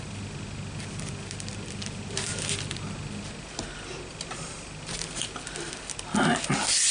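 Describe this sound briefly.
Soft rustles and small taps of cardstock pieces being pressed and moved by hand on a craft mat.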